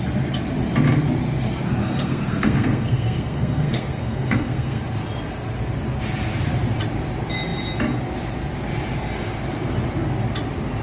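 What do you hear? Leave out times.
Semi-automatic ROPP cap sealing machine running: a steady motor-driven rumble with frequent irregular clicks and knocks as its spring-loaded roller capping head works.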